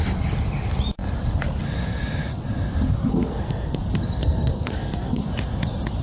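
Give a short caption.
Wood campfire crackling with scattered sharp pops over a low steady rumble, with faint bird calls.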